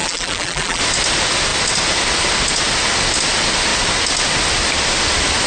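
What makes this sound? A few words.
computer mouse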